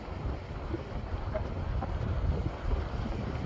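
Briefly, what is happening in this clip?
Sea surf breaking and washing over shoreline rocks, with wind buffeting the microphone in a low, uneven rumble.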